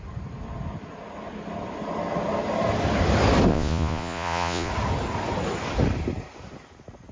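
Class 222 Meridian diesel multiple unit passing through the station at speed without stopping. Its rumble builds over a few seconds, peaks about three and a half seconds in, then falls away quickly near the end.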